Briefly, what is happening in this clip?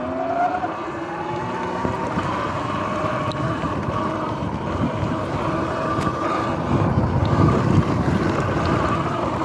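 Electric dirt bike's motor whining, its pitch rising as it speeds up and falling as it eases off, several times over.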